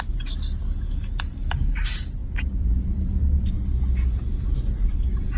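Steady low rumble inside a moving car's cabin, with a few faint clicks.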